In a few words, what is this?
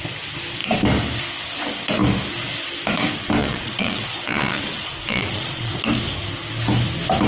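frying pan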